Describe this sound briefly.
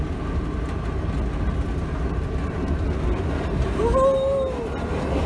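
Electric ZAZ-966 Zaporozhets driving, heard from inside the cabin: steady road and tyre rumble.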